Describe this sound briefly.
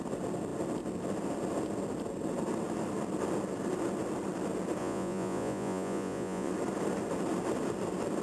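Car engine and road noise heard from inside the cabin as the car pulls away from a standstill.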